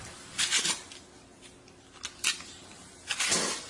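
Crinkly candy-toy packaging being rustled and pulled apart by a capuchin monkey, in several short bursts, the longest about three and a half seconds in.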